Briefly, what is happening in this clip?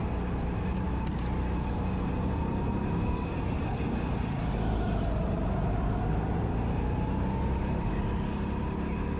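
Go-kart motor heard on board while driving laps, its pitch climbing and dropping over and over as the kart speeds up and slows for corners, over a steady noisy drone.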